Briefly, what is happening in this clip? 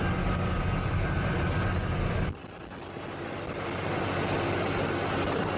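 Mack R-Series truck's diesel engine droning steadily at cruising speed, heard from inside the cab.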